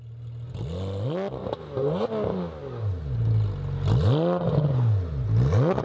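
A car engine idles briefly, then is revved in a series of quick throttle blips, its pitch climbing and dropping each time.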